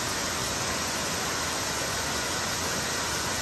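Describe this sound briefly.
Waterfall cascades rushing steadily.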